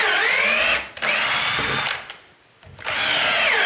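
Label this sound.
power drill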